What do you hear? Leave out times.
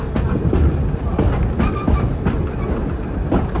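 Heritage passenger carriages rolling on the track behind a steam locomotive, a steady rumble with frequent clicks as the wheels cross rail joints.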